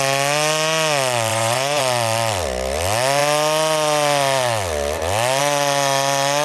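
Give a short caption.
Stihl MS 290 two-stroke chainsaw cutting fir.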